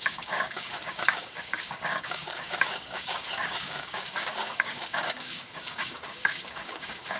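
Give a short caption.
Soaked lentils being ground on a flat grinding board with a hand-held roller.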